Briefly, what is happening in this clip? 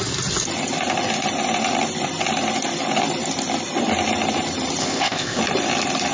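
Fine-grit wet sandpaper rubbing over a steel knife, a steady scratchy hiss with scattered small clicks.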